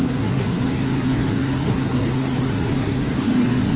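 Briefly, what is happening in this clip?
Lawn mower engine running steadily.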